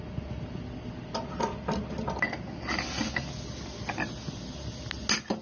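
Light clinks, taps and scrapes of metal on metal as adjustable pliers grip a square steel-tube cementation canister and slide it out across the floor of an electric heat-treating oven. A single sharp metallic click comes about five seconds in.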